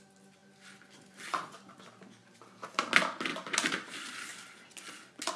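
Two Maltese dogs scuffling in play on a hardwood floor: scattered clicks and several short, noisy bursts of scrabbling and snuffling close to the microphone, loudest about two and a half to three and a half seconds in.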